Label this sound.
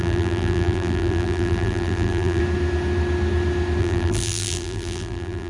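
train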